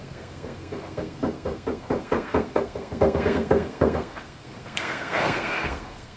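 Hands rummaging while searching for a lost small plastic piece: a run of quick knocks and clicks for about three seconds, then a sharp click and a short rustle.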